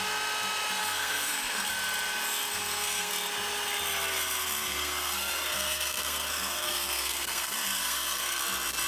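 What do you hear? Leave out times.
Corded circular saw running under load as it rips a long cut through a board for bed slats, guided along a clamped straightedge.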